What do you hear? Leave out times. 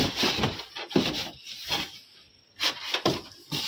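A washing machine's polystyrene foam packing insert being lifted out of its cardboard box, rubbing and knocking against the cardboard in a run of irregular scrapes.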